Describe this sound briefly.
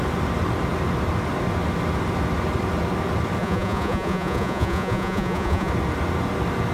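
Steady drone of a Rans Coyote light aircraft's engine and propeller in cruise, heard from inside the cockpit, with a few steady tones over a noisy rush.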